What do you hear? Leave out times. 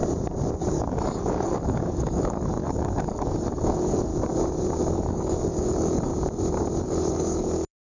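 Motorcycle engine running on a ride, heavily mixed with wind buffeting the microphone.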